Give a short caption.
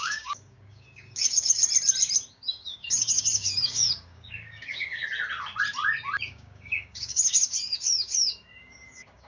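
Caged sunbird singing: about ten bursts of high, rapid, buzzy twittering trills, several ending in a falling sweep.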